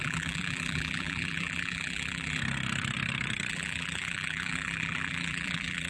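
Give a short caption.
A small engine running steadily.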